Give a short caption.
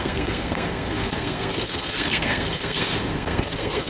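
Pencil rubbed rapidly back and forth on paper, shading in a dark area in a steady run of quick strokes.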